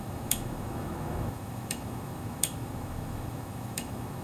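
Four faint clicks, irregularly spaced, from the shuttle inside a Kimray pneumatic liquid level switch as its float is moved by hand. The clicks show the shuttle is installed correctly and moves freely.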